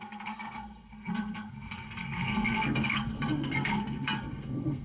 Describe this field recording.
aluminum column holding big concert cage's roof. contact microphone